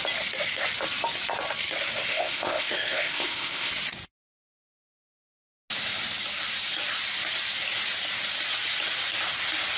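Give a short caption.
Meat and onion sizzling loudly in a hot wok while being stir-fried, with a ladle scraping and clicking against the pan, in two stretches split by a short silent gap.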